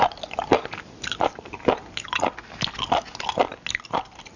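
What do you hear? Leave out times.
A person chewing raw sliced seafood (sashimi) close to the microphone.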